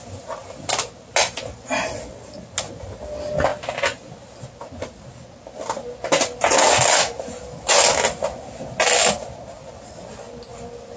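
Worn cloth trousers rustling and scraping as they are pulled hard by hand in an effort to rip them. Scattered small clicks, then three louder rustles close together in the second half.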